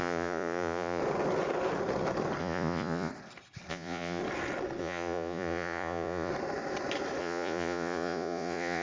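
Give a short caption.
Skateboard wheels rolling on rough concrete, a steady grinding rumble, with a few sharp knocks along the way.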